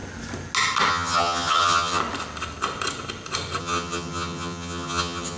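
Irregular small metal clicks and ticks of a cross-head screwdriver and fingers undoing the screws and nuts on a ceiling fan's motor housing, starting just under a second in.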